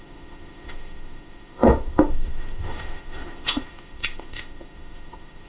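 A tall beer glass set down on a table with a sharp knock about two seconds in, a softer knock just after. Then a few quiet clicks and smacks of the lips and mouth as the beer is tasted.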